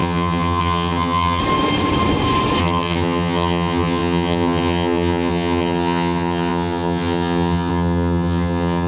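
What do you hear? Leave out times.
Airbus A320's turbofan engines spooling up to takeoff thrust.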